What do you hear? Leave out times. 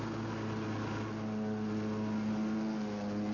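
Cub Cadet XT1 Enduro lawn tractor engine running steadily at working speed while mulching leaves on a lawn.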